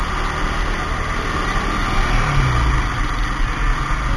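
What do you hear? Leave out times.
Honda CG125's air-cooled single-cylinder four-stroke engine running steadily as the motorcycle rides slowly through traffic, picked up by a helmet-mounted camera with a heavy low rumble throughout.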